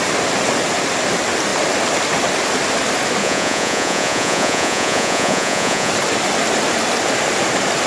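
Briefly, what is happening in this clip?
Fast-flowing shallow river rushing steadily, an even wash of water noise with no breaks.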